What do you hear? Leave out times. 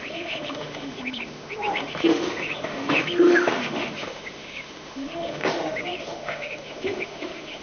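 A flock of ducklings peeping constantly, many short high calls overlapping, fairly faint.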